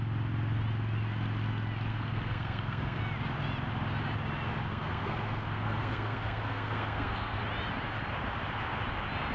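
A steady low mechanical drone over a loud rushing noise, the drone fading about seven and a half seconds in, with faint distant shouts on top.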